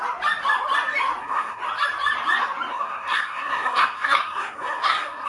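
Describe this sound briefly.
A pack of small Chihuahua-type dogs barking and yipping all at once, a dense unbroken chorus of high-pitched yaps: excited greeting of their owner coming home.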